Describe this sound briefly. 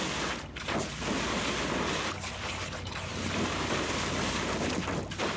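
Garden hose nozzle spraying a jet of water up into a plastic wading pool: a steady hiss and splash.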